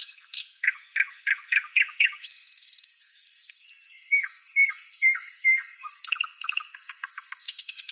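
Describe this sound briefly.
Thrush nightingale singing loudly in short, varied phrases. The phrases mix fast runs of repeated notes, single whistled notes and several harsh rasps, with brief pauses between them.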